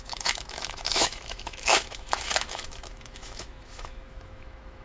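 Plastic wrapper of a Donruss Optic football card pack crinkling as it is handled and torn open: a quick flurry of crackles and rips that thins out after about three and a half seconds.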